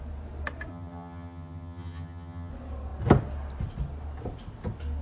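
A few small clicks and taps of a blade and tools handling an iPhone camera assembly, the sharpest about three seconds in, over a low steady hum.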